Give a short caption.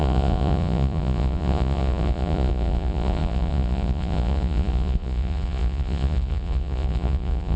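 Mazda RX-7's turbocharged rotary engine pulling hard, heard from inside the cabin on track.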